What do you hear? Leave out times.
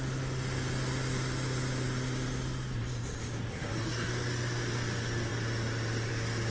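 Kawasaki Z1000's inline-four engine running at a steady pace through bends. Its pitch dips briefly a few times as the throttle eases.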